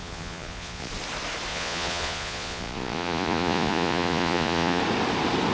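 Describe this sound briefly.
Ocean surf.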